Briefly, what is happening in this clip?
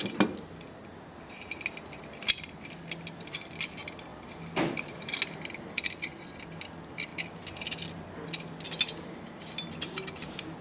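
Light metal clicks and clinks in irregular clusters from a small folding camping gas stove being handled: its steel pot-support arms are folded against the burner head and the wire valve handle taps against the body.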